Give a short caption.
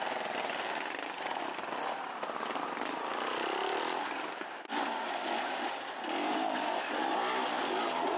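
Off-road motorcycles (enduro and trials bikes) revving, the engine note rising and falling again and again. Several bikes pass in turn, and the sound drops out sharply a few times.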